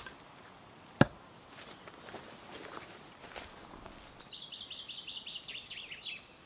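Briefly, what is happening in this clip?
Axe chopping wood.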